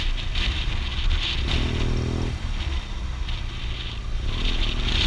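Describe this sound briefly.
BMW R 1200 GS Adventure's boxer-twin engine running under way.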